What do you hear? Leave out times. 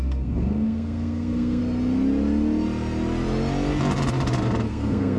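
Chevy truck engine revving hard under throttle.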